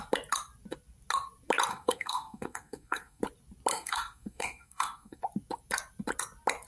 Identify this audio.
Sound effects > Human sounds and actions
Popping Sounds Original
pop, popping, pops, tongue-click